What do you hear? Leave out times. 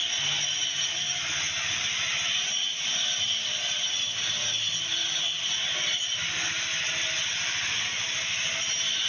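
Handheld angle grinder grinding the edge of a round metal plate, a steady high grinding noise.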